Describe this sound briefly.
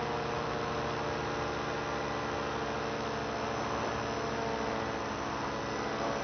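Paramotor engine and propeller running steadily in flight, a droning engine note with wind rushing over the microphone.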